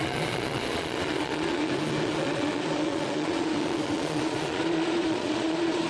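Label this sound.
electric train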